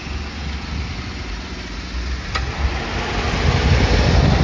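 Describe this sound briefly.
Wind buffeting the microphone over a low steady rumble.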